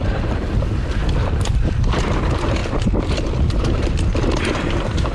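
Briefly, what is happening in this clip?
Rally car driving through a stage, heard from on board: a steady low road and engine rumble with wind buffeting the microphone, and occasional sharp ticks.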